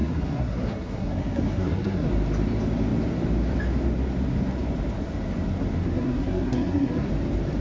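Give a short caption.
VolksBus 17.230 OD city bus's diesel engine idling steadily.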